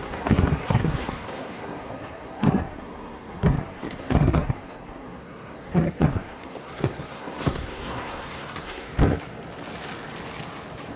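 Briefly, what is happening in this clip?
Vacuum cleaner running steadily while sucking up hard debris, with irregular loud clacks and rattles as pieces are pulled into the nozzle.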